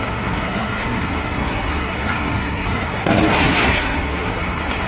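Car on fire: a steady rush of burning with scattered sharp pops, and one louder pop-and-whoosh about two and a half seconds in as parts of the burning car begin to burst.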